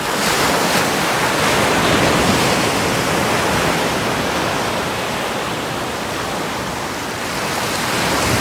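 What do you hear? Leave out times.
Small ocean waves breaking and washing up a sandy beach.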